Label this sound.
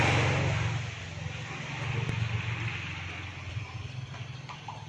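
vehicle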